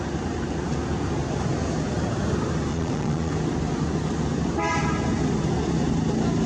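A single short vehicle horn toot about four and a half seconds in, over a steady outdoor traffic rumble.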